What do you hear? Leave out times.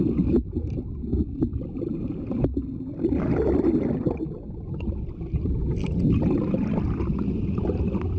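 Muffled, low rushing and gurgling of water, as heard by a camera held underwater in its waterproof housing.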